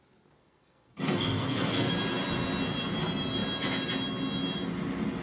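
Recorded sound of a London Underground train, played as the dance soundtrack: quiet at first, then about a second and a half in the train's running noise starts abruptly and goes on loud and steady, with a high whine held over it for a few seconds.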